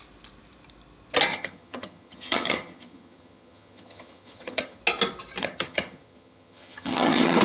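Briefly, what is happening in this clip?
Wooden chopsticks clacking and knocking as squid pieces are laid on a wire rack in an air fryer basket.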